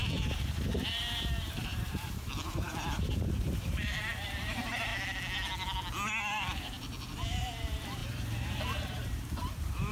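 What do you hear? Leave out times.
A large flock of sheep bleating over and over, many wavering calls overlapping, as the flock is driven past at a hurry, over a constant low rumble.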